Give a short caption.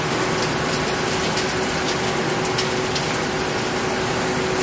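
Machinery on a battery recycling line running.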